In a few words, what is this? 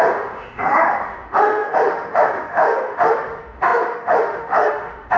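dog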